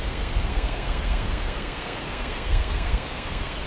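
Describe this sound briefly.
Steady hiss with irregular low rumbling gusts: wind buffeting the microphone outdoors.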